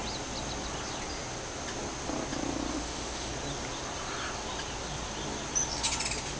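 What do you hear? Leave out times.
Birds chirping.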